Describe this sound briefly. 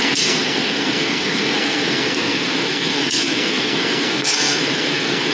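Steady rush of hot-shop gas burners and blowers, with sharp metallic clinks of steel glassblowing tools.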